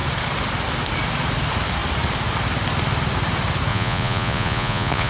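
Steady rain falling on a flooded pond and the leaves above it: an even hiss with scattered single drop ticks, over a low rumble.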